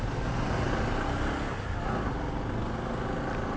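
Motorcycle engine running steadily as the bike is ridden, heard from the rider's own bike.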